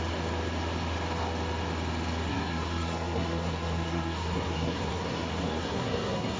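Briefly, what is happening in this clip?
Bobcat S530 skid steer loader's diesel engine running steadily as the machine drives over gravel.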